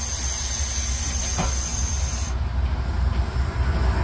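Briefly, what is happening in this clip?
Steady high hiss of compressed air escaping from the shop air line.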